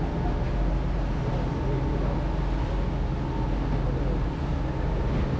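Boat engine running steadily: an even, low drone with a thin steady whine above it.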